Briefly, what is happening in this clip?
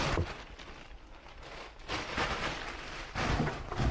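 Clear plastic packaging bags crinkling and rustling in irregular bursts as the parts of a stick vacuum are unwrapped from them.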